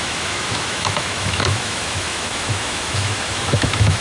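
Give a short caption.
Camcorder handling noise as it is carried around.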